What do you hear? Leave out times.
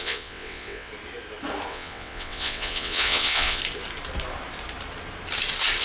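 Hands handling crinkly packaging.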